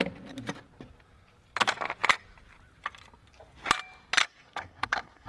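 Irregular sharp knocks and clinks of hand tools and lumber being handled and set down on top of a concrete-form wall, with a small cluster about one and a half seconds in and several more single knocks later on.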